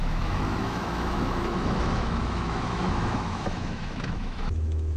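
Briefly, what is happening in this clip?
Yamaha outboard motor running as the pontoon boat pushes through broken ice, with ice plates clicking and knocking against the hull.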